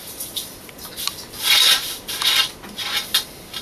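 Dry, crumbled forest moss rustling and crackling as hands fluff and spread it in a stainless steel bowl, in a run of short scratchy swishes, the loudest about two seconds in.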